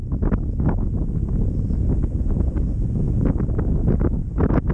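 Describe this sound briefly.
Strong wind buffeting the camera microphone: a loud, gusty rumble that rises and falls with each gust.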